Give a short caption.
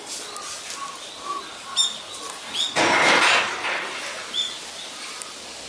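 Small birds chirping with short high notes on and off.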